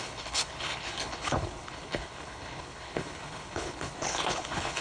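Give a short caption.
Pages of a glossy comic book being turned and handled: short papery rustles and flicks.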